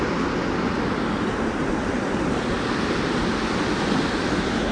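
Water rushing over a small river weir and through its sluice: a steady, even rush of falling white water.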